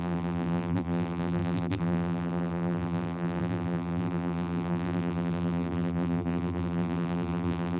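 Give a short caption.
Steady road noise inside a moving car's cabin: the low hum of tyres and engine at highway speed.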